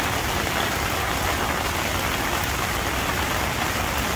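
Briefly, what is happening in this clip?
Steady rain falling on a heavy-duty waterproof tarp overhead, with water running and dripping off its edge.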